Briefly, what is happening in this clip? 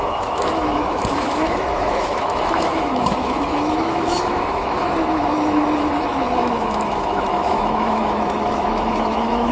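A 1/10-scale RC crawler's brushed 550 electric motor and geared drivetrain whine as it drives into sticky mud.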